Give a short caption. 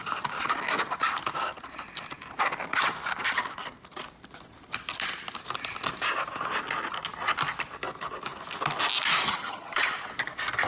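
Cardboard box and plastic packaging being handled: scraping, rustling and sharp clicks as a diecast model aircraft's box is opened and its plastic tray slid out, with a plastic bag crinkling.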